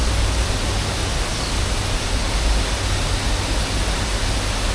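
Steady rushing of water from a small cascade spilling into a garden koi pond.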